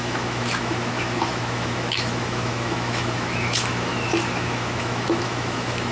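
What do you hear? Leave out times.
Two people eating spicy instant noodles with forks: chewing and mouth sounds.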